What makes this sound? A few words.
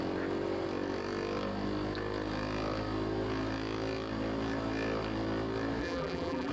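electric motor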